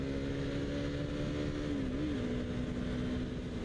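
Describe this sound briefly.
Motorcycle engine at freeway speed, recorded on the bike, under a steady rush of wind and road noise.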